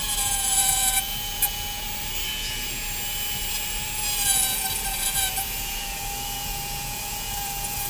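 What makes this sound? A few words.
rotary tool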